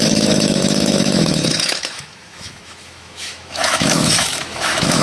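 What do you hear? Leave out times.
Small two-stroke engines of used Kioritz/Echo brushcutters pull-started and revved.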